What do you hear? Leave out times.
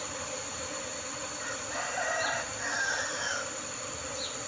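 Honey bees buzzing in a steady hum around an opened wooden box hive, the colony stirred up by the honey harvest.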